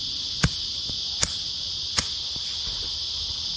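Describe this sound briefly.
A steady, high-pitched insect chorus.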